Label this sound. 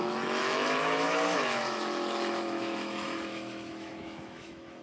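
race car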